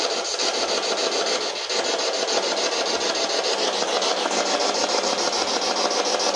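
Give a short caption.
Spirit box sweeping through radio frequencies: a steady, rapidly pulsing static hiss.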